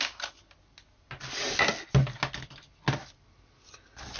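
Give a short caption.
Handling noise: rustling of a fabric storage bag and clicks and knocks of hard plastic vacuum attachments being picked up and set down.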